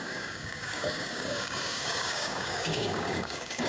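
Skateboard wheels rolling over concrete, a steady rough rumble, with a sharp knock of the board near the end.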